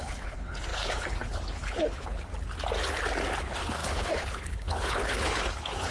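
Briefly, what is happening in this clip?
Legs wading through knee-deep floodwater.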